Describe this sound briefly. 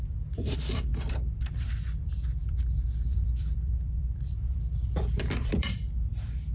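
Clear plastic packaging sleeves and a stencil crinkling and rustling in scattered bursts as they are handled.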